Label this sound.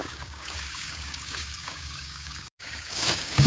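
water pouring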